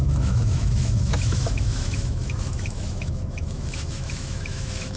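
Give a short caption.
2013 Nissan Maxima's 3.5-litre V6 idling and creeping along, heard from inside the cabin as a low rumble.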